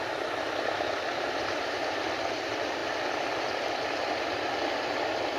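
De Havilland Canada DHC-2 Beaver floatplane's engine and propeller droning steadily in flight.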